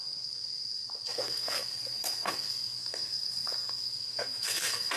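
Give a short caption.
Crickets chirring steadily at one high pitch, with rustling and sharp wooden knocks as split firewood is handled and stacked in a fire pit.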